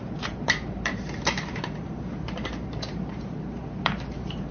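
Irregular light clicks and knocks of a plastic spray bottle being handled and its trigger-spray top being screwed on, with a single sharper click about four seconds in.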